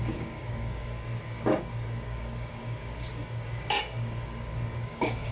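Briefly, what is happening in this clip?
Green mangoes being washed by hand in a metal pot of water: splashing and sloshing, with scattered knocks of fruit and hands against the pot.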